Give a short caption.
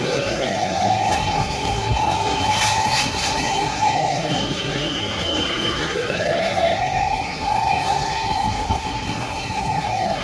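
Fire engine siren wailing in slow cycles.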